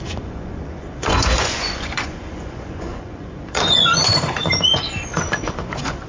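Objects being handled at a metal shelving unit: a heavy thump about a second in, then a clatter of rattling clicks and high metallic squeaks and scrapes lasting about a second.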